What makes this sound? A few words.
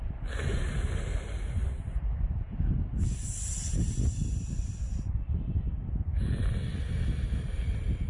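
cat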